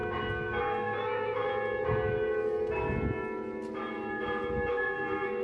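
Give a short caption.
Church bells ringing, many notes struck in quick succession and overlapping.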